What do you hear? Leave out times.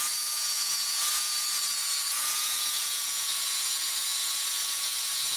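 Metabo angle grinder running under load, grinding down weld metal built up on the edge of an anvil's face: a steady high whine over a hiss, its pitch wavering slightly as the disc bites.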